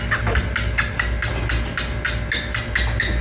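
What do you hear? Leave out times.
Pet cockatiel chirping.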